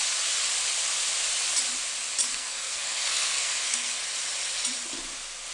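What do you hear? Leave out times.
Chopped tomatoes, dried red chillies and curry leaves sizzling in hot oil in a metal kadai, stirred with a flat metal spatula that scrapes and clicks against the pan now and then.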